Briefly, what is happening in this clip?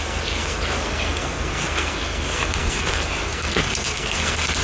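A long digging stick jabbing and scraping into loose soil around a buried tuber.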